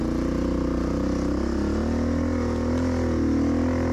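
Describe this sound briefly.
Enduro motorcycle engine running under load, its revs rising and falling continually with the throttle.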